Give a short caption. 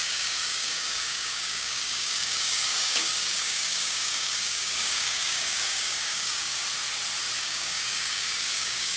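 Pork loin sizzling in hot fat in a pan: a steady frying hiss.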